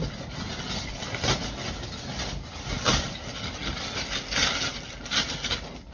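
A fabric backpack being handled: rustling and scraping, with several short, louder bursts of rustle at irregular intervals.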